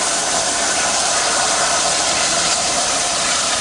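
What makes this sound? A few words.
steam locomotive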